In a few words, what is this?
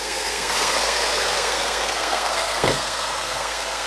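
frying meat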